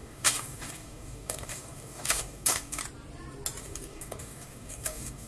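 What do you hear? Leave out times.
Utensil knocking and scraping against a bowl as crumbly ghee-roasted flour and sugar mixture is pushed out into a paper-lined cake tin: about a dozen sharp, irregular clicks and knocks.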